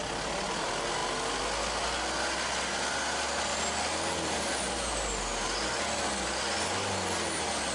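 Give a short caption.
Mazda BT-50's 3.0 L 4JJ3-TCX four-cylinder turbodiesel running with the bonnet open.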